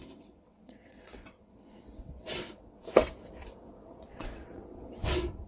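Kitchenware handling as baked pastries are lifted by hand from an air fryer basket and set on a plate: a handful of scattered light knocks and clinks, the sharpest a little past two and a half seconds in.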